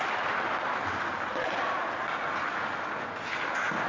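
Ice hockey play on a rink: skates scraping and carving on the ice, with several sharp clacks of sticks and puck over a steady hiss.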